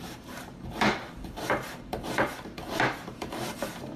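Kitchen knife slicing through a peeled onion and knocking on a plastic cutting board, an unhurried cut roughly every two-thirds of a second.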